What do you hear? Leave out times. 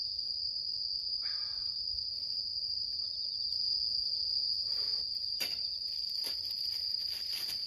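Insects trilling steadily at one high pitch without a break, with a few short sharp clicks.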